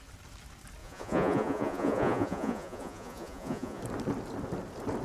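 Steady rain with a rumble of thunder that swells about a second in and slowly dies away.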